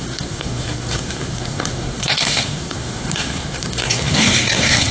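House fire crackling, with scattered sharp pops. The loudest pops come a little over two seconds in, and there is a burst of denser crackling near the end.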